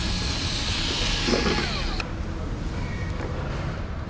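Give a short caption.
Parts of a DIY electric one-wheel board being handled and pulled apart.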